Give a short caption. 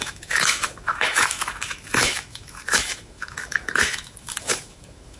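Soft, colourful slime being squeezed, pulled apart and kneaded by hand: a run of small sticky crackles and tearing sounds.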